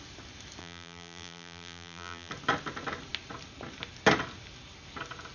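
Broccoli sizzling in hot oil in a small frying pan, with a spatula stirring it and scraping or knocking against the pan a few times. The loudest knock comes about four seconds in.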